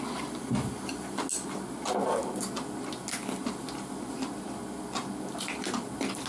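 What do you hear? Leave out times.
Close-miked eating sounds: chewing and small mouth clicks and smacks of a man eating rice with chopsticks.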